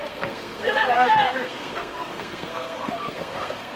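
Spectators' voices near the microphone, loudest about a second in and fainter near the end, over light wind and handling noise.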